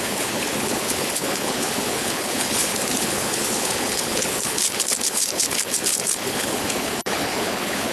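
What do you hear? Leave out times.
Steady rushing of water.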